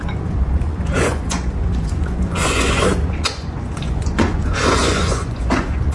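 A person eating braised fish: several short, wet slurping and chewing sounds a second or so apart, with a few light clicks.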